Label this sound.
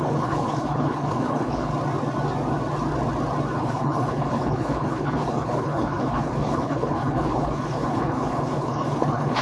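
hum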